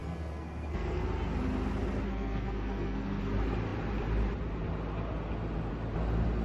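Marine travel lift's engine running steadily while the gantry drives and carries a boat, a low mechanical hum that gets louder about a second in.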